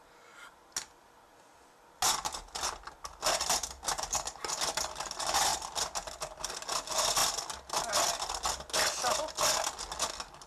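Poker chips rattling and clacking against each other as a hand stirs them in a plastic cup. The rattle starts about two seconds in and stops near the end, after a few single clicks.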